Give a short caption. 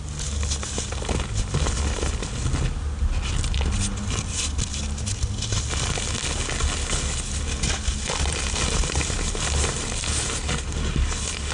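Reformed blocks of iron oxide powder and cornstarch being crushed and crumbled, a continuous crunchy crumbling full of small crackles.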